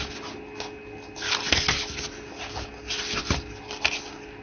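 Pages of a printed book being turned by hand: several soft paper rustles and swishes.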